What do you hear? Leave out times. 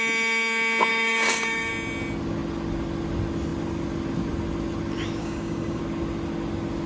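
A car engine idling steadily, a low rumble with a constant hum.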